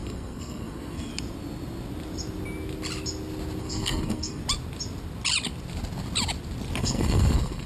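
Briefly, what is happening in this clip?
Scattered short, high bird chirps and squeaks in small clusters over a faint steady background.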